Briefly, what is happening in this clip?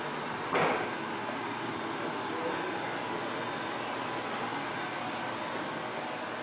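Wood-chip stoker boiler plant running: a steady hum of its fan and feed-screw gear motors.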